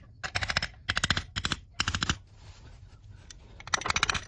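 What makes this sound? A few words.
tapping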